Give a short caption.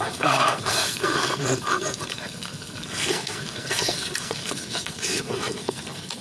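Two people eating with their fingers close to the microphone: wet chewing, lip-smacking and sucking noises in many short clicks.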